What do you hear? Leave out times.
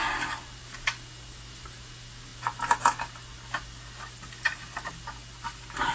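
Small metal parts being handled.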